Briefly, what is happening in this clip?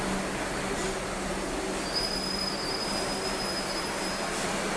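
R62 subway train pulling into the station and braking to a stop along the platform.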